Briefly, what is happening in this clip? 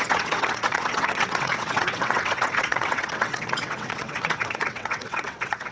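Audience applauding.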